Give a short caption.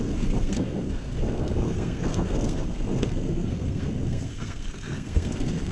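Wind rumbling over the camera microphone during a mountain bike descent, with scattered clicks and clatter from the Trek Remedy 7 mountain bike over rough ground.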